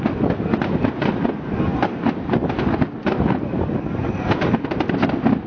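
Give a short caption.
Aerial fireworks shells bursting overhead in a dense barrage: many bangs and crackles in quick succession over a steady low rumble.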